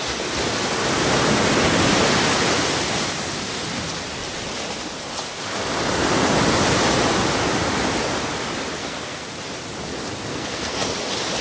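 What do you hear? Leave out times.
Surf: waves washing in.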